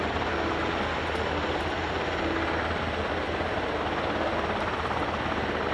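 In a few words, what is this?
helicopter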